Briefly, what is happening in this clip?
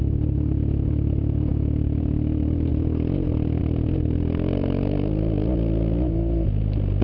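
BMW R 1150 GS boxer-twin engine running through an aftermarket Fresco exhaust on the move.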